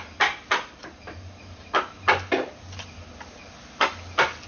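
Mallet striking a wood-carving chisel as it cuts into solid wood: about seven sharp knocks in irregular groups of two or three.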